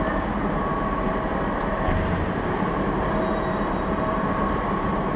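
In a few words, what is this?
train station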